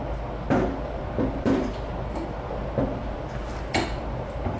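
Wrench being worked onto the blade nut under a riding mower's deck: a handful of sharp clicks and knocks at irregular intervals as it is fitted into place.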